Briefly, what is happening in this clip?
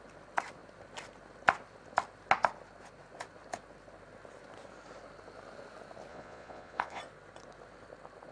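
Chef's knife chopping green bell pepper on a wooden cutting board.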